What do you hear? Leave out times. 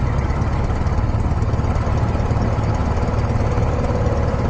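Cessna 150's Continental O-200 four-cylinder air-cooled engine idling steadily while the plane rolls slowly along the runway, heard from a camera mounted outside the cabin.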